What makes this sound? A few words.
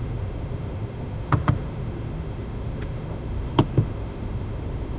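clicks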